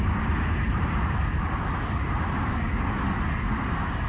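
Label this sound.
train, crossing bell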